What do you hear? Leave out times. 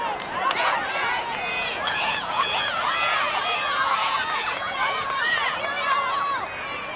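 Many high voices shouting and calling over one another at once, from girls' lacrosse players and sideline spectators.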